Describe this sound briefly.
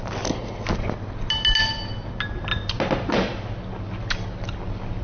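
A man eating beef noodle soup with chopsticks, chewing and slurping, with small clicks of chopsticks and crockery.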